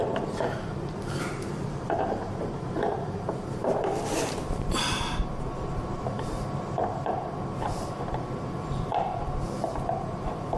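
Handling sounds from fitting and screwing a stand foot onto a flat-screen TV: scattered sharp clicks and knocks with some rubbing, and a short scraping rustle about five seconds in.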